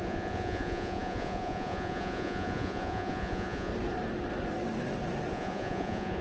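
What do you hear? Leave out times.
Steady industrial plant noise: a constant low rumble with a few faint, steady humming tones from running machinery.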